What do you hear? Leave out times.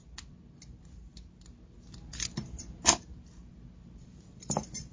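Small brass and steel lock parts clicking and clinking as a padlock cylinder is taken apart by hand.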